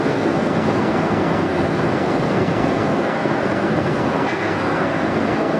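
Hurricane-force wind and rain battering a building, heard from inside through the windows: a loud, steady rushing noise with no break.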